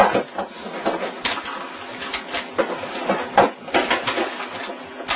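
Irregular clicks and knocks of a computer keyboard being tapped and struck impatiently, a few sharp hits standing out, the loudest about three and a half seconds in.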